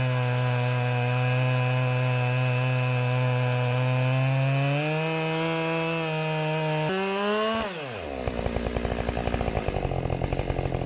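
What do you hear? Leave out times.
Husqvarna 572XP two-stroke chainsaw with Oregon RD ripping chain running at high speed, ripping lengthwise along a log in a freehand milling cut.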